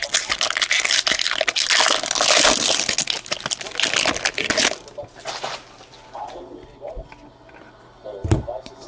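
Foil wrapper of a baseball card pack being torn open and crinkled, loud and busy for about five seconds, then quieter handling of the cards with a single sharp tap near the end.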